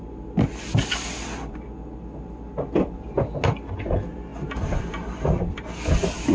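A cardboard box handled on a tabletop: a few light knocks and stretches of rubbing and scraping as it is moved and turned.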